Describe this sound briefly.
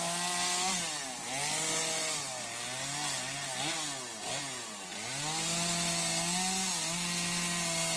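Two-stroke chainsaw cutting into wood, the engine revving up and falling back over and over as the chain bites in and lifts out, with a hiss of cutting over the top.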